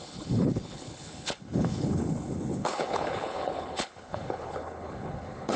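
Firecrackers going off: four sharp bangs spread over several seconds, the second and the last loudest.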